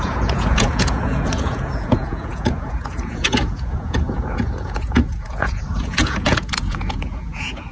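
A bird pecking at biscuits: a dozen or so light, irregular clicks and taps over faint background.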